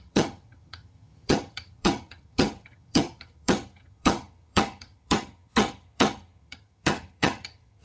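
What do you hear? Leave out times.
Hammer striking a socket used as a bearing driver, tapping a front wheel bearing into a dirt bike wheel hub.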